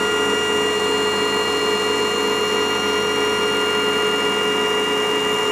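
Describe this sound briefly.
Lulzbot Mini 3D printer's stepper motors whining at a steady, held pitch during a constant-speed move.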